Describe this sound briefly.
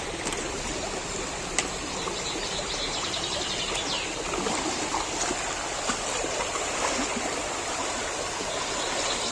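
Shallow stream rushing steadily over rocks, with a few faint, high chirping trills now and then.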